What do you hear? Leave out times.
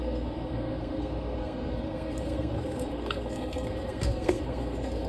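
Bare hands rubbing a wet adobo marinade into the skin of a raw turkey: a few soft, wet squishes and clicks.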